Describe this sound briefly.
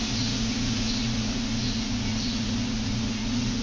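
A steady low machine hum, one unchanging tone with a fainter, regularly pulsing deeper layer.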